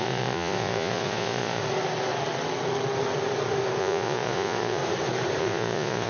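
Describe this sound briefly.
A pack of dirt-track sport modified race cars racing around the oval, their V8 engines a loud, steady drone with a held engine note.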